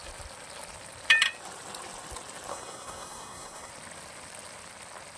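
Steady background hiss, with one brief high-pitched squeak about a second in.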